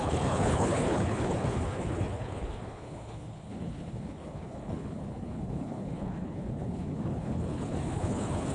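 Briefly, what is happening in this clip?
Wind buffeting the microphone.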